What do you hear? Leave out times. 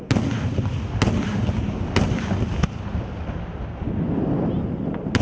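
Daytime fireworks in the San Severo style, a 'batteria alla sanseverese': aerial shells and firecrackers going off in about a dozen sharp, loud bangs at uneven intervals, over a continuous low rumble of the firing battery.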